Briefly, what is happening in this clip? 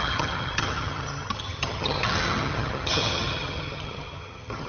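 Basketball bouncing and players' sneakers squeaking on a hardwood gym floor during one-on-one play: a run of ball and foot thuds with several short, high squeaks.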